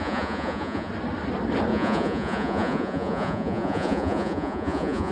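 Jet engine roar from a pair of F/A-18 Super Hornets flying past low in formation, loudest about two seconds in and easing slightly toward the end.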